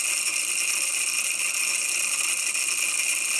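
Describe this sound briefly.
Homemade simple DC motor running: a wire coil spinning fast in two bent-wire supports beside ring magnets, its shaft rattling in the supports in a steady, high-pitched rattling buzz.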